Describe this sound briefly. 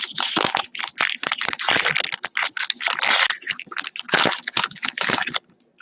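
Topps Gypsy Queen baseball cards being flipped through and shuffled in the hands close to the microphone: a busy run of quick irregular clicks and rustles of card stock sliding against card, broken by a few brief pauses.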